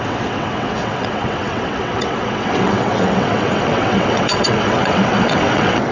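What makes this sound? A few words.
hand tools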